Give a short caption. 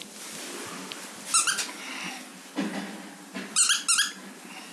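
Squeaker in a plush squirrel dog toy squeaking.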